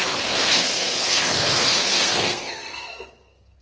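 High-pressure water jet spraying onto a car's painted bonnet, rinsing off a sprayed-on hydrophobic coating: a loud steady hiss of spray that tails off about two and a half seconds in and stops a second later.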